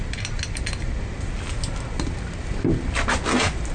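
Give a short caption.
Light metallic clicks and clinks from an Allen key and the bolts of a small guillotine being tightened.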